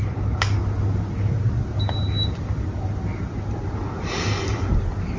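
Infrared forehead thermometer taking a reading: a click, then about two seconds in another click and one short high beep lasting about half a second. A low steady hum runs underneath.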